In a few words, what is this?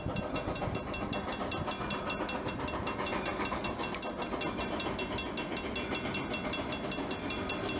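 steam locomotive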